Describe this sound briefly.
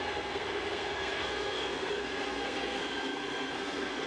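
Twin-section 2M62U diesel locomotive's two-stroke V12 diesel engines running as it hauls a tank-car train past.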